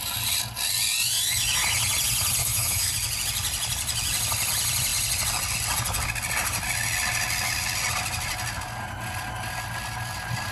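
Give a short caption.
Axial SCX24 mini RC crawler on stock axle gears, its small electric motor and gear train whining as it crawls slowly up a steep board.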